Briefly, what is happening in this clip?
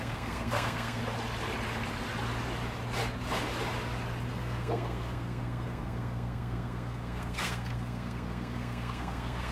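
Small waves lapping and slapping against a concrete harbour wall.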